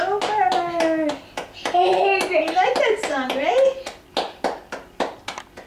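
A young child's high voice calling out in sliding, wordless tones, over a run of hand claps. The voice stops about two thirds of the way through and the claps carry on alone, about three a second.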